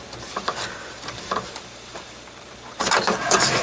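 A wrench tightening a nut on a steel bracket: a few faint light clicks, then about three seconds in a short spell of louder metal clinking and rattling.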